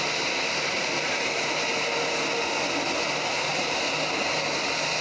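Airbus A320 jet engines running at low taxi power as the airliner taxis in: a steady high whine over a loud, even rushing noise.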